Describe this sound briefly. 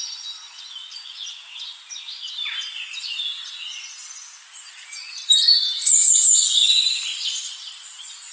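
Birds chirping and singing: a dense, high chorus of chirps and fast trills, with louder bursts now and then.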